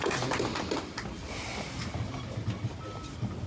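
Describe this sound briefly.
A small group applauding by hand in a room.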